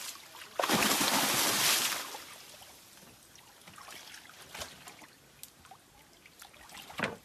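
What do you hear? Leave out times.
Water sloshing and splashing as a cast net is hauled in by hand through shallow muddy water.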